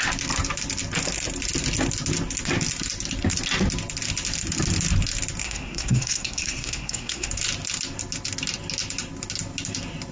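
Hot groundnut oil crackling and sizzling in a small pan: a South Indian tempering of mustard seeds, urad dal and dried curry leaves frying, with the mustard seeds popping. The crackle is dense at first and thins to scattered pops about halfway through.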